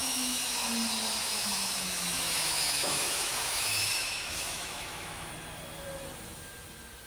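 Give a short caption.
CNC router spindle running with a steady whine as the bit cuts MDF board, with hissing cutting noise.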